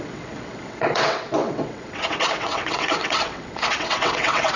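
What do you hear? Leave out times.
Green water-soluble crayon stick rubbed quickly back and forth on textured watercolour paper: scratchy scrubbing strokes in three long runs, with two sharp knocks between them.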